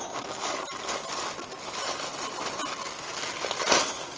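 Gift-wrap and tissue paper crinkling and rustling as a small wrapped package is unwrapped by hand, with a louder crackle about four seconds in.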